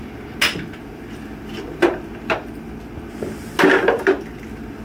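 Scattered hard plastic clicks and knocks from a Rainbow vacuum's wand and attachments as the power nozzle is taken off and the wand is brought to the Aquamate shampooer head. About six sharp clicks, the loudest a quick double knock about four seconds in.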